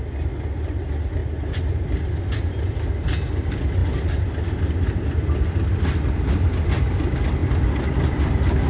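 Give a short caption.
Class 37 diesel locomotive approaching and passing at close range, its engine running with a low heavy rumble that grows steadily louder.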